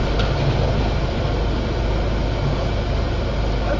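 Steady low rumble of a car stopped in city traffic, its engine idling, heard from inside the cabin with the street's traffic noise around it.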